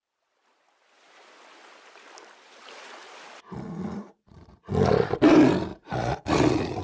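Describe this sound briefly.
A run of separate animal calls.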